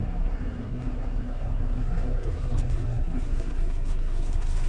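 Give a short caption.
Fendt 724 Vario tractor's six-cylinder diesel engine running steadily under way, heard from inside the cab, with a faint whine that slowly falls in pitch.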